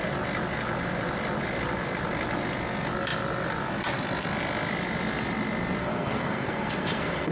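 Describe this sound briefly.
Hobby servo motors of a small robotic arm whining in short spells as the arm moves, over a steady mechanical hum.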